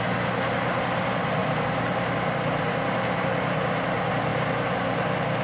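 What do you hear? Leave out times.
Tracked rice combine harvester running steadily, its engine and threshing machinery working together at an even pitch, with a faint high whine that drifts slowly up and down.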